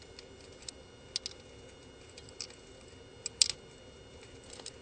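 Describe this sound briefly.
Scattered short clicks and rattles of small metal hardware, binder clips and screws, being handled and fastened to a wooden strip.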